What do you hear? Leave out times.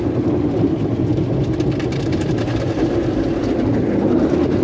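Spinning foam brushes of a Sonny's tunnel car wash scrubbing over the car's body and windows, with water spray, heard from inside the cabin as a steady, dense wash noise.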